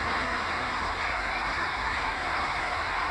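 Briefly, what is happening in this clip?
Stationary Northern class 195 diesel multiple units idling: a steady hum and rush of engine and cooling-fan noise with a faint low pulsing.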